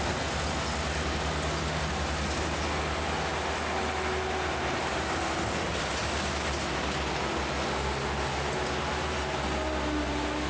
Yongheng Rd., 永和區, New Taipei City - Road Construction
Road Construction, Workers quarrel between each other
Zoom H4n